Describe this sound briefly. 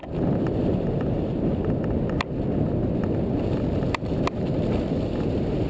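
ATV riding over a snow-covered forest track: a steady low rumble of the machine and wind on the microphone.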